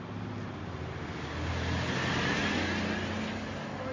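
A vehicle passing on a nearby road: its tyre and engine noise swells to a peak a little past halfway and then fades, over a steady low hum.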